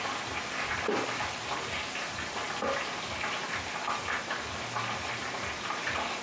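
Red squirrel eating seeds at a feeder tray: irregular crunching and clicking as seeds are cracked and shells drop into the tray, with two sharper cracks about a second and two and a half seconds in.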